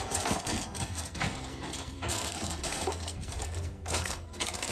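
Aluminium foil crinkling and crackling in quick, irregular bursts as it is pressed down and crimped over the rim of a disposable aluminium roasting pan.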